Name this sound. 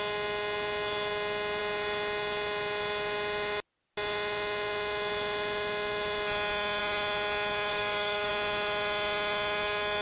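hum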